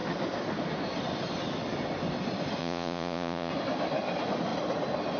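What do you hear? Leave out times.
Freight train of empty TTX flatcars rolling past close by: a loud, steady noise of steel wheels on the rails, with clickety-clack over the rail joints.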